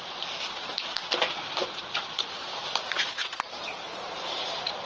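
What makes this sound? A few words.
motorcycle wind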